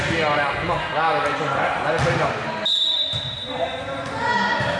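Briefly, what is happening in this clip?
Volleyball drill in a gym hall: sharp slaps of the ball being passed and hit, among indistinct, echoing talk and calls from players and coach. A short high-pitched tone recurs several times.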